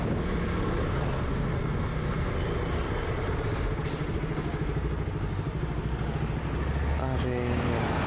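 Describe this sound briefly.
KTM RC 200's single-cylinder four-stroke engine running steadily as the motorcycle rolls slowly through town traffic.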